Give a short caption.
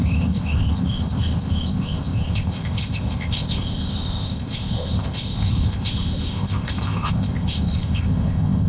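Marsh warbler singing: a fast, varied, unbroken run of high chattering notes and trills.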